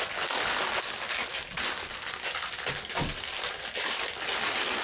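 Clear plastic bag crinkling and rustling on and off as a pair of sandals is handled inside it.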